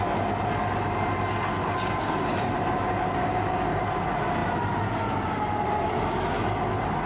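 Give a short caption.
South Shore Freight diesel locomotives rolling slowly, their engines a steady low rumble under a high squeal of wheels on rail.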